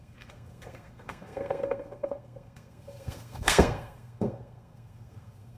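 Golf iron striking a ball off a hitting mat: one sharp crack a little under three and a half seconds in, followed about half a second later by a softer knock.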